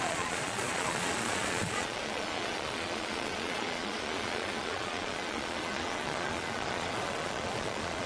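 Steady, loud rushing of heavy rain and running floodwater, a continuous hiss-like roar with no single events; its highest hiss drops away about one and a half seconds in.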